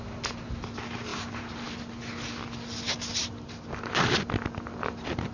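Scattered rustling and scuffing from someone moving about and handling the camera close to stacked wooden pallets, the loudest a short scrape about four seconds in, over a steady low hum.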